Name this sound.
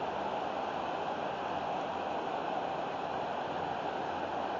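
river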